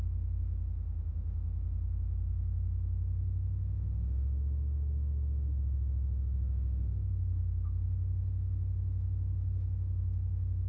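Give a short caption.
Ford F-150 pickup's engine pulling under load at low revs, heard from inside the cab as a steady low rumble. Its pitch steps up and down a few times as the truck climbs a steep, uneven 15% dirt grade.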